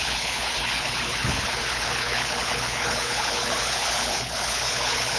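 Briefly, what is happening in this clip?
Rotary floor scrubber running on a wet, soapy wool rug: a steady motor hum with a constant tone under the churn of the brush on the wet pile.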